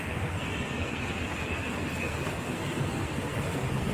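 Steady outdoor city background noise, heaviest in the low range, with a few faint high whistling tones that slide down near the start and one held for about a second.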